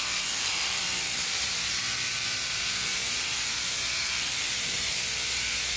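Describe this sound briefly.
Mechanical sheep-shearing handpiece, driven by a jointed drive shaft, running steadily without a break as its cutter works through the fleece.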